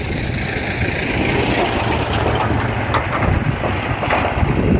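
Wind buffeting the microphone outdoors: a steady, uneven low rumble with a higher hiss over it.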